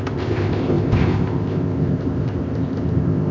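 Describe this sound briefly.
Steady rumble of engine and rolling noise inside an Airbus A350 airliner's cabin as it moves along the ground at the airport.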